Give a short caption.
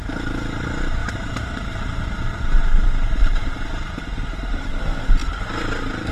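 KTM 350 four-stroke single-cylinder dirt bike running through a rough trail, its engine note rising and falling with the throttle, over clatter and rattling from the bike.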